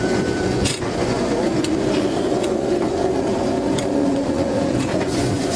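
Ghost train car rolling along its track through the ride: a steady rumble with a few sharp clunks, about 0.5, 1.5 and 3.5 seconds in, and wavering tones over it.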